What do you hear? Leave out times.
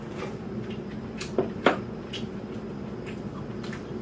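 Light clicks of chopsticks and dishes at a meal.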